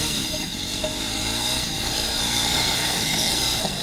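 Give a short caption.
Off-road dirt bike engine revving up and down on a rough trail, heard close up from the rider's own bike.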